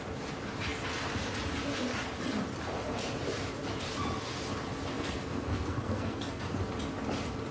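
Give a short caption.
Felt marker scratching in many short strokes on a large paper easel pad close to a microphone, with a faint steady hum underneath.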